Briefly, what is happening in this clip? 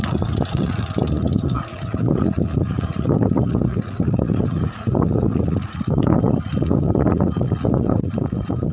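Wind buffeting the microphone of a moving road bike.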